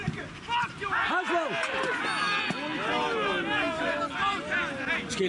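Several men's voices shouting and cheering over one another outdoors, starting about a second in: footballers celebrating a goal.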